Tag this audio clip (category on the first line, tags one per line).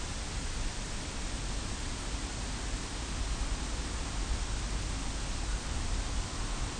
Soundscapes > Nature
field-recording
meadow
soundscape
nature
raspberry-pi
alice-holt-forest
natural-soundscape
phenological-recording